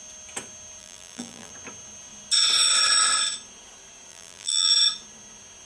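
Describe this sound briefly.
Tool and cutter grinder's wheel grinding an end mill's corner radius: two high-pitched grinding contacts.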